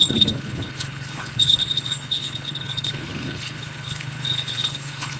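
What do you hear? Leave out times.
Small falconry bells on a falcon jingling on and off as the bird shifts on the falconer's glove, in short clusters of bright ringing, with soft handling rustles.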